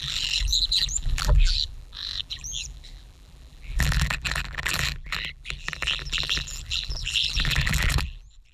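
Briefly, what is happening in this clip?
European starlings chattering at a suet feeder: a string of short squeaky notes, clicks and gliding whistles.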